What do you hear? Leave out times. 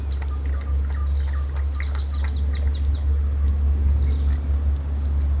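Puppies lapping water and eating from a bowl: soft, irregular clicks and smacks, with a few short runs of rapid high-pitched chirps, over a steady low rumble.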